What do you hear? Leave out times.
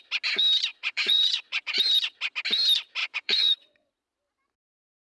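Young grey francolin (teetar) chicks calling.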